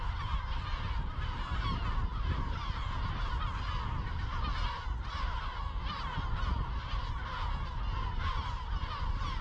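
A nesting colony of large gulls (goélands) circling overhead, many birds calling at once in a continuous, overlapping clamour, with a low wind rumble underneath.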